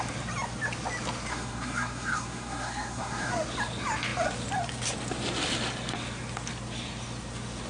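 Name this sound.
puppy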